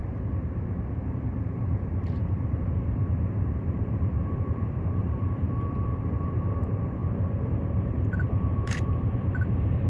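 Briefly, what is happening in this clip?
Distant freight train rumbling past at line speed, with CP diesel locomotives led by AC44 8638 hauling mixed cars at about 50 mph.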